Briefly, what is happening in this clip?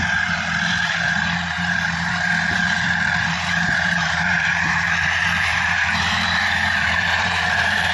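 Sonalika DI-50 RX tractor's diesel engine running steadily under load while tilling soil with a rear-mounted rotary tiller.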